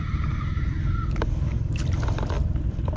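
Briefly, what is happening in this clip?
Spinning reel cranked to retrieve line.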